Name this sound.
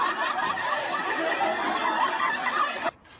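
laughter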